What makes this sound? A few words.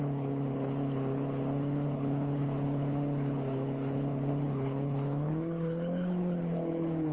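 car engine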